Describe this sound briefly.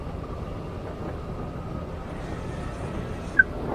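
Motorbike engine running while riding, with wind on the microphone.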